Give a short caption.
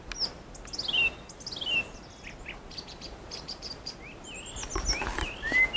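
A songbird singing from a treetop.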